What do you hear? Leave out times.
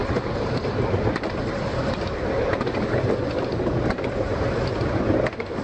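Electric narrow-gauge tramcar rolling along the rails.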